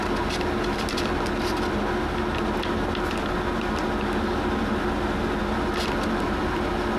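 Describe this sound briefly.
Scattered clicks and taps of a plastic action figure being handled and posed on a tabletop.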